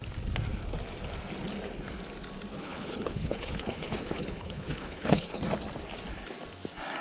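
Full-suspension mountain bike rolling over a rocky trail: tyres grinding on rock and grit, the bike rattling with small clicks and a few sharper knocks over bumps, the loudest about five seconds in, with wind rumbling on the camera's microphone.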